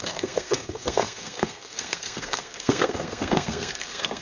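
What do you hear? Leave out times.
Cardboard carton flaps and bubble wrap rustling and crinkling, with small knocks and clicks, as a bubble-wrapped box is handled and lifted out of a shipping box.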